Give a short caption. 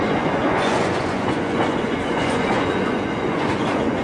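Coal hopper wagons rolling past close by: steady wheel and rail noise with scattered clicks from the wheels over the rail joints and thin, steady high-pitched wheel squeal.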